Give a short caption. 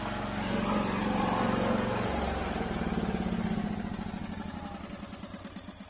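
Onan P220 twin-cylinder engine of a Wheel Horse 520H garden tractor running steadily.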